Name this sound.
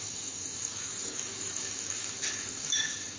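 glass plate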